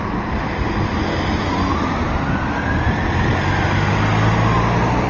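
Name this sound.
fire engine siren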